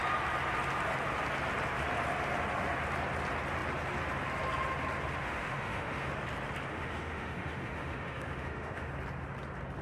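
Audience applauding after a figure skating performance, the applause slowly dying away.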